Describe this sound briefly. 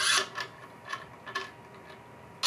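Stainless steel turnbuckle lag tensioners being screwed by hand into threaded lag receivers in a wooden post: a series of short scraping rubs of metal threads and fittings.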